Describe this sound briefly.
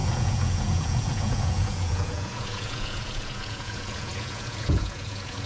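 Kitchen tap running at full flow into a stainless steel sink bowl, testing a slow-draining sink.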